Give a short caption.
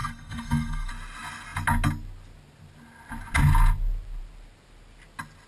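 Clattering and knocking inside a stripped rally car's cabin as the driver gets out of his seat and the car.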